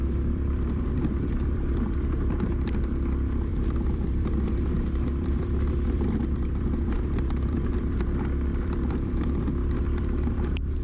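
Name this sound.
scooter engine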